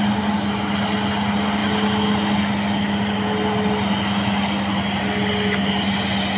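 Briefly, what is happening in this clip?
Engine running steadily at one constant speed, a continuous low drone with no revving.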